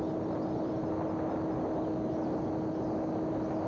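Electric motor and propeller of a homemade RC airplane running at one steady pitch, a constant hum over a loud even rush of wind noise.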